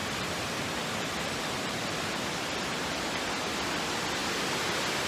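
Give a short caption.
A river rushing steadily, an even wash of flowing water.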